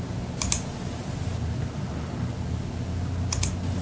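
Two brief computer mouse clicks, each a quick double tick of press and release, one a little over half a second in and one near the end, over near silence.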